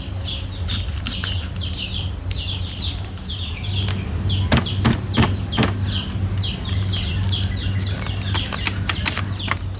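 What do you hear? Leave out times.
A kitchen knife cuts banana blossom on a wooden chopping board, with scattered sharp knocks as the blade meets the board.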